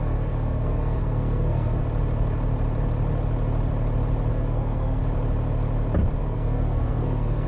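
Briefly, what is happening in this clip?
A steady mechanical hum like an idling engine.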